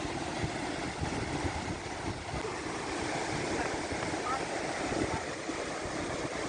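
Sea surf breaking and washing over rocks at the shoreline, with wind buffeting the microphone in a low, uneven rumble.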